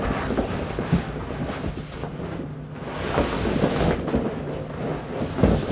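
Plastic rustling and rubbing of a vinyl rain jacket against the wall of an inflated vinyl pool as a person shifts and leans on it, in irregular swells with a few sharper bumps.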